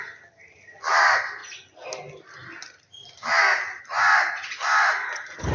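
A crow cawing: one harsh caw about a second in, then three more in quick succession from about three and a half seconds. A short low thump comes just before the end.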